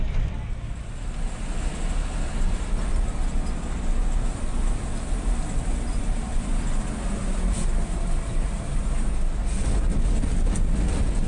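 Moving bus heard from inside the cabin: a steady, loud low rumble of engine and road noise, with a few short rattles in the second half.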